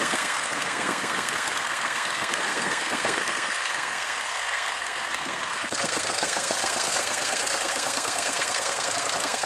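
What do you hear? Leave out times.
Diesel engine of a Dutra D4K-B four-wheel-drive tractor running steadily under load as it pulls a multi-furrow plough.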